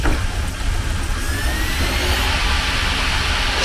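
Verbatim slim external Blu-ray drive spinning up a disc to read it: a faint whir with a thin rising whine about one and a half seconds in.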